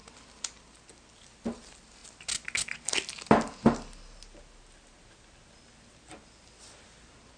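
Gloved hands handling small objects and a spray bottle on a worktable: a cluster of clicks, taps and rustles about one and a half to three and a half seconds in, ending in two louder knocks, then a single light tap later.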